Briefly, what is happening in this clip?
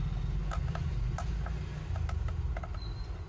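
Scattered small clicks and taps of a screwdriver on metal terminal screws and the plastic housing of a Bajaj dry iron as the power cord's connections are unscrewed.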